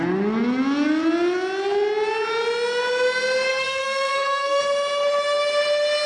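A siren winding up. Its pitch rises steeply at first, then more slowly, and levels off into a steady wail. It is cut off by a sudden loud burst of noise near the end.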